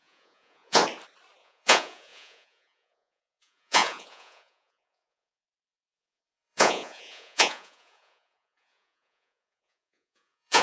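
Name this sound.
pistol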